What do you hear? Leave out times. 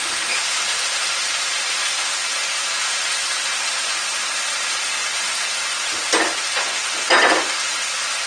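Steady sizzling of wet boiled beet greens in a hot frying pan. A few sharp knife strokes on a cutting board cut across it.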